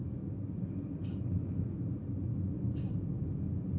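Steady low rumble of a moving vehicle, engine and road noise heard from on board.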